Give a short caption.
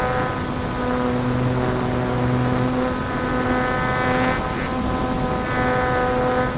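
Electric motor and propeller of a ParkZone Stinson Reliant RC plane in flight, heard close up from a camera mounted on the plane.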